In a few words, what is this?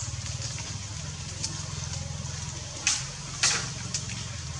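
animal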